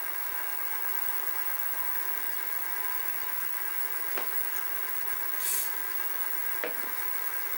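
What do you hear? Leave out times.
Sieg SX2P mini mill spindle motor running steadily at about 500 rpm with a steady whine, just settled after being turned down.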